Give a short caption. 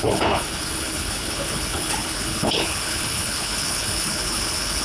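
Kitchen utensils and cookware clinking and knocking.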